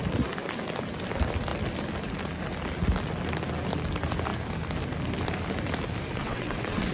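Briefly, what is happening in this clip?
Heavy rain falling steadily, pattering on an umbrella overhead and splashing on wet pavement.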